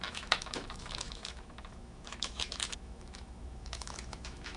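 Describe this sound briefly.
Small plastic GoGo Gachas toy capsule being opened by hand: bursts of plastic crinkling and clicking.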